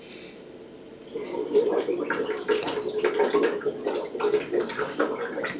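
Irregular bubbling and gurgling that starts about a second in, as beer begins to flow from a CO2-pressurized Fermonster fermenter through the transfer tubing into a keg during a closed transfer.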